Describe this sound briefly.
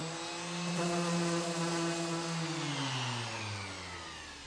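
Bosch random orbital sander running against a painted wooden panel with a steady motor hum.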